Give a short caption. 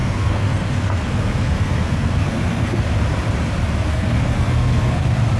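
Quarter-scale radio-controlled shovelnose hydroplane running at speed across the water.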